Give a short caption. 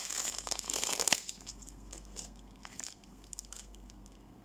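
Plastic and paper soap wrappers being crinkled and torn open by hand.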